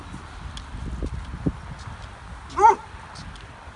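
Treeing Walker Coonhound barking at a rabbit: one short, pitched bark near the end. Before it come soft low thumps and rustling.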